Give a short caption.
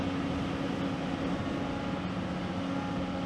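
Diesel engine and hydraulics of a Doosan DX235LCR-7 crawler excavator running steadily while it works.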